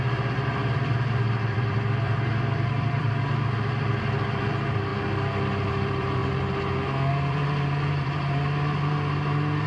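Snowmobile engine running under way, a loud steady drone with small shifts in pitch as the throttle changes.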